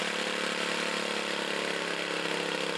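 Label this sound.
tractor engine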